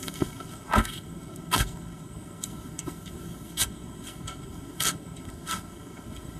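A shovel digging into stony soil: five short, sharp scrapes and strikes of the blade against earth and rock, the loudest about a second in.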